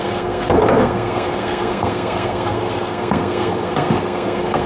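Rice and char siu sizzling as they are stir-fried in a pan on an induction cooker, with a spatula scraping and knocking against the pan. The loudest scrape comes about a second in, and a few lighter taps follow.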